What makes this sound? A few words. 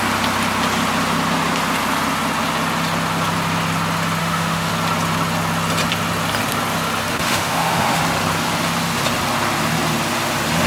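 car engine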